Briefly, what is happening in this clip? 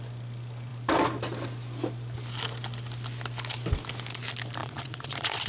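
Foil wrappers of Upper Deck hockey card packs crinkling and tearing as they are opened by hand, in several bursts with quieter gaps between.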